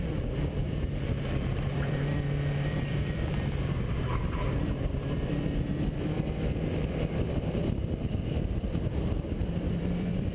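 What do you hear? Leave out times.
Car engine under hard driving on an autocross run, its pitch rising and falling with the throttle over a steady rush of tyre and wind noise.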